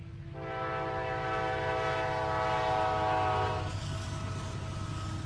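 Diesel freight locomotive, a Norfolk Southern EMD SD70ACC, sounding its air horn in one long blast of about three seconds that cuts off about four seconds in, over the low rumble of the approaching train's engine.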